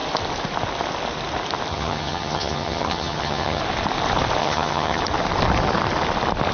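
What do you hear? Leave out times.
Heavy rain falling on a river's surface.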